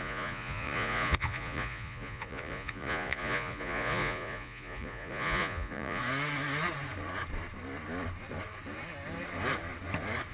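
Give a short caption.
Off-road dirt bike engine revving up and down hard under load while climbing a rough trail, heard close from the bike itself, with other racers' bikes running nearby.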